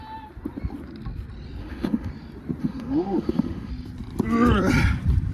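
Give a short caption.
Small plastic cruiser skateboard rolling on the concrete floor of a skate bowl, an uneven low rumble with scattered sharp clicks from the wheels and board.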